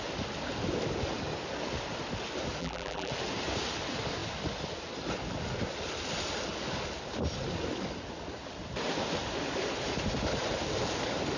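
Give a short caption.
Wind buffeting the microphone over the wash of choppy sea waves.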